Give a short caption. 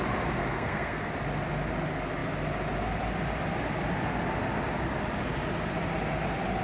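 Go-karts running around an indoor track, their motor pitch slowly rising and falling as the karts speed up and slow down through the circuit.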